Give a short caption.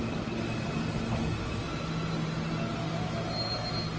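New York City Subway J train pulling into an underground station and braking to a stop. Its wheels clack over rail joints, a high brake and wheel squeal follows as it slows, and a steady low hum runs under it.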